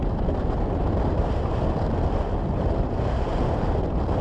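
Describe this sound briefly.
Wind rushing over the microphone of a camera mounted on a hang glider in flight: a steady, low rush of airflow with no tones in it.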